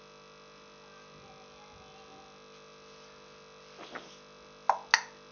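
African grey parrot giving a short vocal sound about three and a half seconds in, then two sharp clicks about a quarter second apart, over a steady electrical hum.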